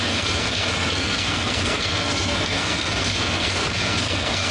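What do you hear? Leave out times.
Ship's engine-room machinery running: a loud, steady low hum under a dense, fast clatter that does not let up.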